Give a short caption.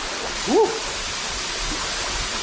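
Steady rushing of a waterfall into a jungle pool.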